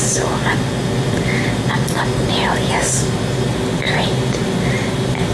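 A woman whispering close to the microphone, with sharp hissing s sounds.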